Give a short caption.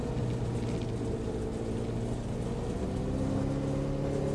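A Suzuki off-road 4x4's engine running and revving up and down while the vehicle is winched up a steep climb on its front winch.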